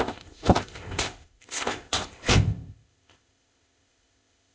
Small group of people leaving a room
A chair scrapes on the floor; three people walk to a door, then open it and close it again. Uses the following sound files:
footstep, feet, walk, leaving, room, footsteps, leave, scrape, close, door, chair, people, walking, steps, open